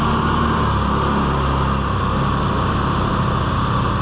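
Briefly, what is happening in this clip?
Can-Am Outlander ATV engine running under way, its pitch shifting as it speeds up and settles, over tyre and wind noise.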